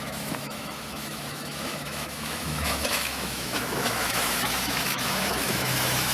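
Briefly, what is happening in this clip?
A 20 hp Suzuki outboard motor running at speed on a small inflatable boat, its note shifting a couple of times.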